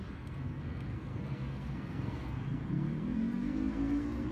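Street traffic: a steady low rumble of road vehicles, with one engine rising in pitch as it accelerates about three seconds in.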